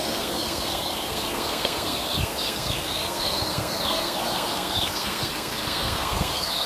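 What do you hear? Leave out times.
Birds singing outdoors, a dense, unbroken run of quick high chirps and trills. Underneath is a low rumbling noise with a few short soft thumps.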